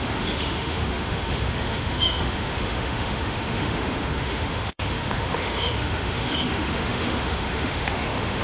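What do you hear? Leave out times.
Outdoor pasture ambience: a steady background rush with a few faint bird chirps.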